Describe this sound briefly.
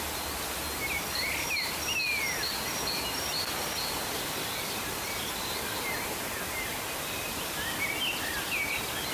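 Several songbirds singing faintly over a steady outdoor hiss, with short chirps, whistled notes and fast ticking trills throughout. A few sharp clicks stand out.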